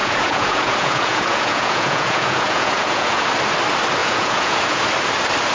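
Waterfall rushing steadily, a strong flow of water pouring down rough rock.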